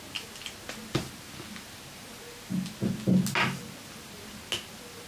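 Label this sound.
rubber bands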